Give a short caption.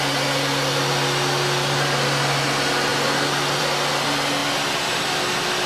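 Vintage Hoover Caddy upright vacuum cleaner running steadily on carpet: a constant motor hum under a rush of airflow hiss. The low hum swells and eases a little now and then as the machine is pushed back and forth.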